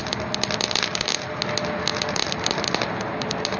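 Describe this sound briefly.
Small ground fountain firework (Naughty Boys) crackling and sparking steadily, a dense irregular stream of sharp little pops that keeps going throughout.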